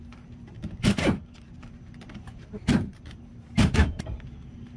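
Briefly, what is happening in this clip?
Impact wrench run in short bursts, often two close together, spinning off the axle flange nuts of a Dana 60 rear axle so the axle shaft can be pulled.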